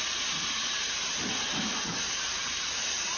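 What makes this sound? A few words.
steam locomotive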